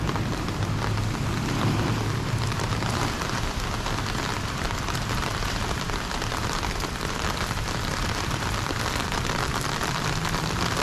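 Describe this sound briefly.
Steady city street ambience: a continuous noisy rush over a low rumble, with no single event standing out.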